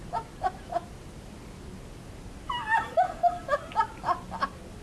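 A woman laughing in high-pitched fits: a few short gasps of laughter in the first second, then a longer burst of laughter about three seconds in. She is giddy from hospital medication.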